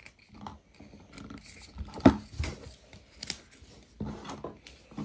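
Hands handling a small plastic toy case on a tabletop while a sticker is pressed on: scattered rubbing and light clicks, with one sharp knock a little over one and a half seconds in.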